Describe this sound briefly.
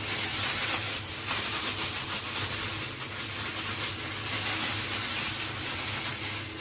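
Plastic bag crinkling, with scattered light knife clicks and scrapes as a fish is cut up on a wooden board.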